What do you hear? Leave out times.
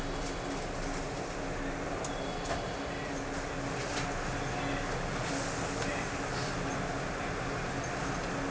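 Steady interior hum of a JR West 113-series electric train car, with a constant low tone and a few faint ticks.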